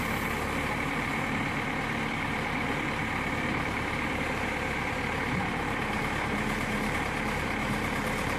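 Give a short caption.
JCB 3DX backhoe loader's diesel engine running steadily while the backhoe is worked on a test run after repair, with a few short knocks.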